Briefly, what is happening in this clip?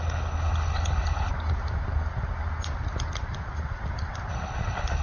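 Wood fire crackling in a small folding metal stove: scattered light pops over a faint steady hiss.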